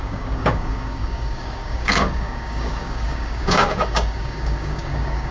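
A few scattered clicks and knocks as the da Vinci 1.0 3D printer's clear front door is opened and hands reach in to the printed parts on the build plate, the loudest about three and a half seconds in, over a low steady hum.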